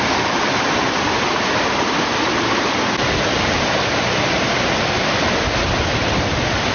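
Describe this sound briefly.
A rocky stream rushing over small cascades.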